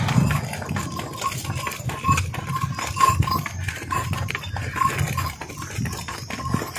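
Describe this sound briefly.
Hallikar bull walking on a lead rope, with hoof steps and scuffs on the ground.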